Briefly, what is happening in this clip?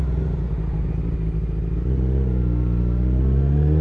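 Sportbike engine running at low speed.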